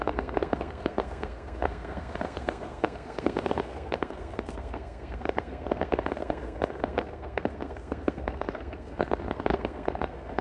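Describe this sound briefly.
A dense, continuous barrage of aerial fireworks.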